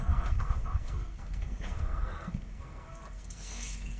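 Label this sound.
chickens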